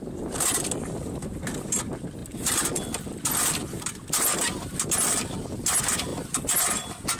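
Recoil starter of a lawnmower engine rigged as a boat outboard being yanked again and again, each pull a short rattling burst as the engine cranks without yet catching, over steady wind rumble on the microphone.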